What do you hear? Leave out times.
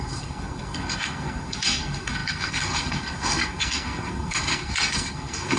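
Brave GK Venom goalkeeper glove, latex palm and fabric cuff, being worked onto a hand: faint, scattered rustling and rubbing of latex and fabric against skin, with small sharp ticks.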